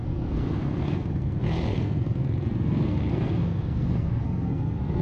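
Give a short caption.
Motorcycle engine running steadily while riding, heard from the bike itself, with steady road and wind noise on the microphone.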